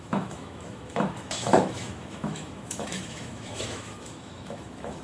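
Scattered light clinks and knocks of stainless-steel plates and bowls as rice and dal are mixed and eaten by hand. The knocks grow fainter toward the end.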